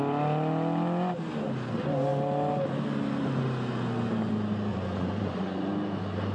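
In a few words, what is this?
car engine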